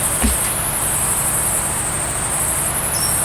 Soundscapes > Nature
Amb Afternoon
Recorded in a small village in the mountains with a Zoom H6n
birds, nature